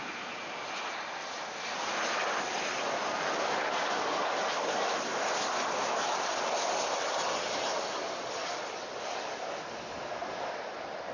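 Boeing 737-800's CFM56-7B jet engines on final approach: a steady rushing jet noise that swells as the airliner passes low overhead, is loudest from about one and a half to seven and a half seconds in, then fades as it flies on toward the runway.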